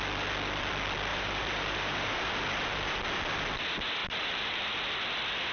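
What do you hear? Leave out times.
Loud, steady hiss of static from the audio channel of an analog FPV video receiver.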